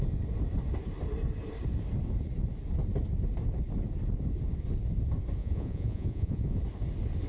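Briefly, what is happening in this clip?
Passenger coach running at speed, heard from its open doorway: a steady loud rumble with the wheels clicking over rail joints.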